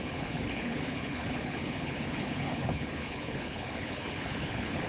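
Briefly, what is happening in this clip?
Indian Railways passenger train running at speed, heard from an open coach doorway: a steady rumble of wheels on the rails throughout.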